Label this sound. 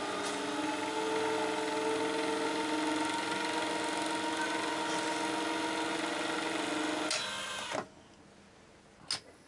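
sewing machine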